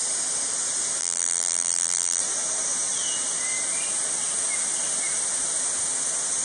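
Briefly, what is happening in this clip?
A steady, high-pitched insect drone fills the forest, with a few faint, short bird chirps here and there.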